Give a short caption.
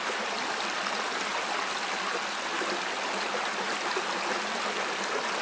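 Stream water flowing, a steady, even rush with no let-up and almost no deep rumble.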